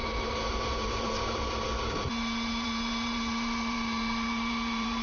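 JGAurora 3D printer humming steadily, its fans and motors giving a steady whine over a low rumble. About two seconds in, the rumble drops away and the hum settles a little higher.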